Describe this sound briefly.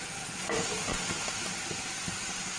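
Chopped onions frying in oil in a kadhai with a steady low sizzle, while spice powders are tipped in and a wooden spatula knocks and scrapes against the pan: a few single knocks.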